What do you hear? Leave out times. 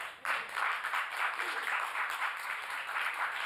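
Live theatre audience applauding.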